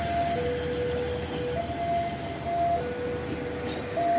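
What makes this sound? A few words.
level crossing alarm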